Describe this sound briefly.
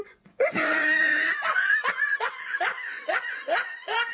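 Loud laughter.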